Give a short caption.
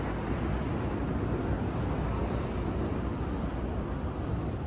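City road traffic.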